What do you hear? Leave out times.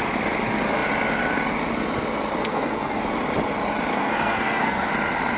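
Heavy tractor engines running steadily under load as a crawler tractor and a large wheeled tractor tow a stuck semi-truck through snow, with a steady high whine over the engine noise and a couple of brief knocks.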